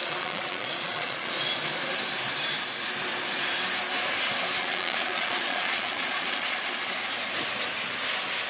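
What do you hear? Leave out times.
Freight wagons of a track-laying train rolling past and away on curved track.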